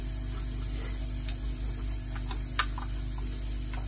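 Scattered small clicks of tools and parts being handled, with one sharper click a little under three seconds in, over a steady low hum, while a Charles Austin air pump is taken apart to fit a new diaphragm.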